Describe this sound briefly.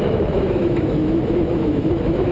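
Steady rush of airflow over a wing-mounted camera in hang glider flight, with a faint hum that wavers slowly up and down in pitch.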